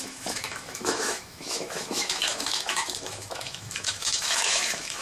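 Close-up chewing of a crisp fried-tortilla taco: faint, uneven crunching and crackling with wet mouth sounds, with a few louder crunches near the end.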